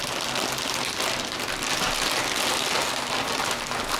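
White plastic poly mailer bag being torn open and crinkled by hand, a dense run of crackling rustle with no pauses.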